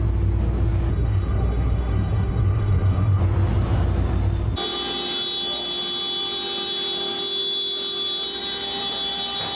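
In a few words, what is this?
CNC router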